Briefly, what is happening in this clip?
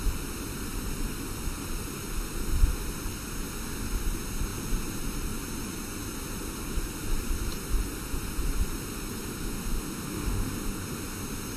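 Steady background hiss with a faint hum and an uneven low rumble.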